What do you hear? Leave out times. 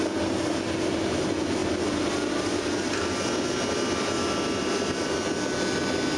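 Diesel pump test bench driving a Siemens high-pressure common-rail diesel pump from a Range Rover 2.7 diesel under test at high rail pressure: a loud, steady mechanical drone with a constant hum. The pump has had its valves cleaned and been rebuilt, and the mechanic says it seems to be performing quite well.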